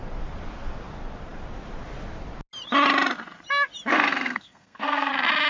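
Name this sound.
penguin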